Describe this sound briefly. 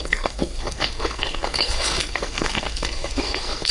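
A person chewing and biting into braised pork belly close to a clip-on microphone, with a steady run of wet mouth clicks and a few louder, sharper crunches.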